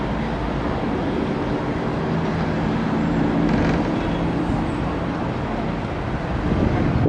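Steady low mechanical hum with a few steady tones from a gondola cabin running along its haul cable. Wind starts buffeting the microphone near the end.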